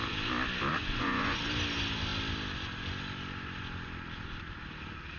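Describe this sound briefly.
Dirt bike engine running while being ridden, its pitch rising and falling over and over as the throttle is opened and closed and gears change, over a steady low rumble.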